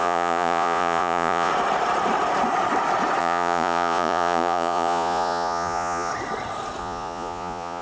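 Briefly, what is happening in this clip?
Mercury 60 hp three-cylinder two-stroke outboard running in neutral.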